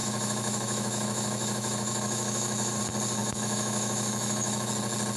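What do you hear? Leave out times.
Taig Micro Lathe II running steadily: an even motor hum with the spindle turning, holding one speed throughout.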